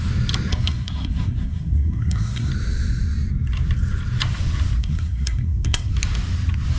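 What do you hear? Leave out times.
Screwdriver turning a gib adjusting screw into a lathe cross slide.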